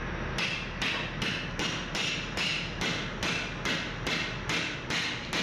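Steel combination spanner struck repeatedly against a metal container bolt seal on the door locking bar, sharp metallic clanks about three a second with a ringing tone. The seal is stuck fast and will not break.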